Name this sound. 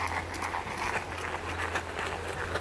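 horse hooves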